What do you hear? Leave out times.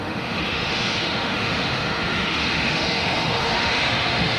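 Airliner engines running loud and steady, with tones in the sound that slowly rise in pitch.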